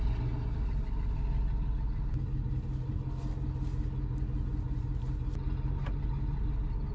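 Truck engine running steadily, with a few faint ticks.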